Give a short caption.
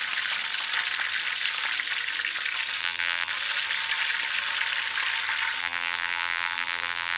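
Whole quails deep-frying in hot oil in a wok: a steady sizzle.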